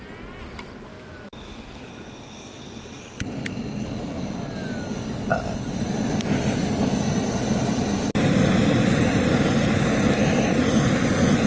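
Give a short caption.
Butane torch on a gas canister blowing a steady flame into a pile of dry sticks to light them.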